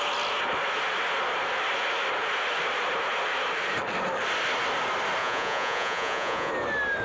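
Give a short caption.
Jet airliner cabin noise from a window seat over the wing on landing: a steady roar of engine and rushing air.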